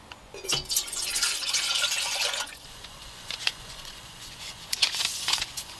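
Water poured from a plastic bottle for about a second and a half, a steady splashing fill, followed by a few sharp clicks and crinkles of a paper sachet being handled.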